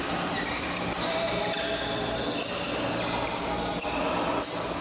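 Badminton rally: rackets striking the shuttlecock every second or so, with footsteps on the court, echoing in a large hall.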